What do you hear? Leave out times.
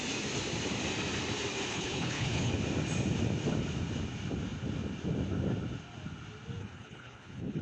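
NSW 32 class 4-6-0 steam locomotive 3265 and its train passing through a station.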